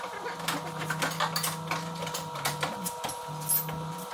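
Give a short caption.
Scattered clicks and knocks of hand tools and metal parts as the stock exhaust pipe is taken off a snowmobile, over a steady faint hum.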